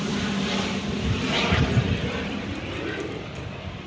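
Steady drone of an airplane's engines passing overhead, slowly fading toward the end. A brief rustle and knock about one and a half seconds in.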